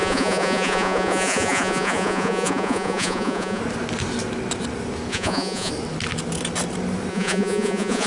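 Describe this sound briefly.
Basketball trading cards being set down one by one on a tabletop: a scatter of light clicks and taps as the cards are handled and placed.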